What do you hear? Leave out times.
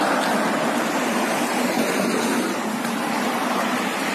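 Street traffic: cars passing one after another, each swelling up and fading away.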